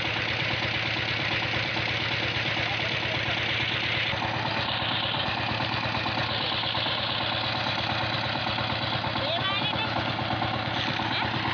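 Two-wheel hand tractor's single-cylinder diesel engine idling steadily, with a fast, even chug.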